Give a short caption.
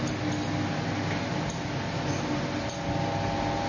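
Metal spoons and forks clinking and scraping against ceramic plates and bowls during a meal, in short irregular taps. A steady mechanical hum with several held tones runs underneath.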